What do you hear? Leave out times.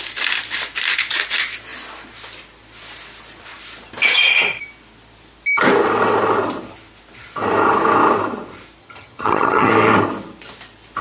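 Granulated sugar rustling as it pours into a bread maker pan.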